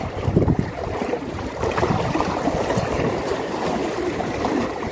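Small waves lapping and splashing against the rocks at the water's edge: a steady watery rush with a few louder low surges.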